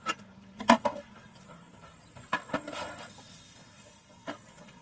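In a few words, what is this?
spoon and pot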